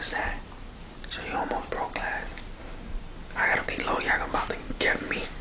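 A man whispering in short, broken phrases; the words are not clear.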